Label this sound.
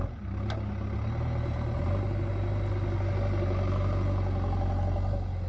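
backhoe loader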